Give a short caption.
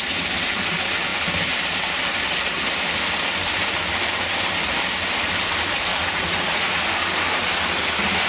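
Lionel toy trains running on three-rail track.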